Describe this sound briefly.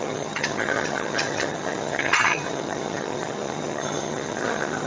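Light clinks and taps of short square steel tubes being handled and set down on a steel welding table, in a quick irregular run, over a steady noisy shop background.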